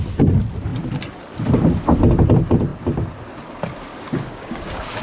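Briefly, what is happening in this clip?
Water splashing in rocky shallows and hollow knocks on a canoe hull as a paddler wades beside the canoe and handles the paddles.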